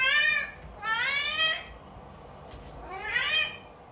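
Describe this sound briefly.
A long-haired domestic cat meowing over and over, about seven meows that rise and fall in pitch.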